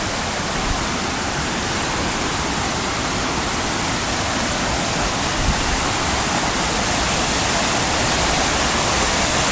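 Steady rushing of a small jungle waterfall, with a brief soft bump about five and a half seconds in.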